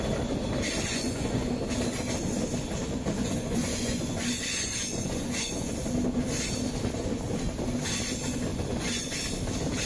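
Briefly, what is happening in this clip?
Express passenger train running on the rails: a steady rumble with wheels clacking over rail joints and squealing now and then.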